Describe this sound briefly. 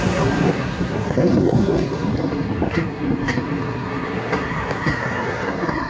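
ScotRail Class 170 Turbostar diesel multiple unit moving past, its underfloor diesel engines humming steadily and its wheels clicking over rail joints now and then.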